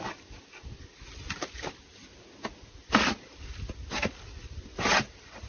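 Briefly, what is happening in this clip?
Irregular scraping and knocking of concrete work on a post footing: wet concrete and stones being worked into the form.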